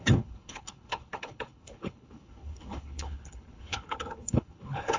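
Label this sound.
hand tools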